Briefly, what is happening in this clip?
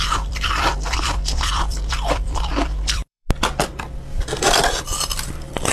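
Close-up crunching and chewing of ice: first soft, snow-like frost chunks bitten and chewed.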